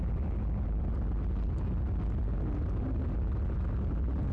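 Vehicle on the move: a loud, steady rumble of engine and road noise, heaviest in the low end.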